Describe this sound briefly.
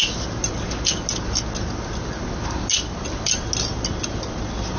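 Stacked bangles on the wrists clinking in dozens of short, irregular jingles as the hands pick up and set small beads.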